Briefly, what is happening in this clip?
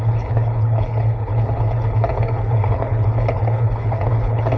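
Ride noise picked up by a bicycle-mounted GoPro Hero 4: a steady low rumble from rolling over a concrete sidewalk, with constant clattering and many small knocks from bumps and vibration of the mount.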